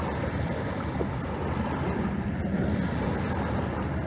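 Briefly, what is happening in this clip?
Small waves breaking and washing on a pebble beach: a steady wash of surf.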